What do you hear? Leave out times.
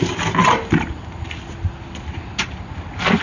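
A hoe chopping and dragging through wet mud and shallow puddle water, with irregular strikes of the blade and sloshing and splashing, as a drainage channel is dug to let standing water run off.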